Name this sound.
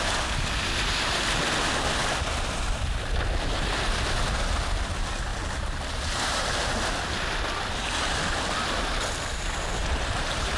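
fabric rustling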